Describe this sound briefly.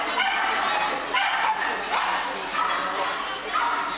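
Dogs barking and yipping over and over, short high-pitched calls, over a steady background of people's voices.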